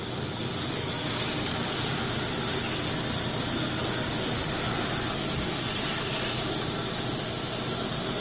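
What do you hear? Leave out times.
Shrink-wrap line running: an automatic L-bar sealer and the heat shrink tunnel it feeds make a steady rushing noise with a constant high whine and a low hum.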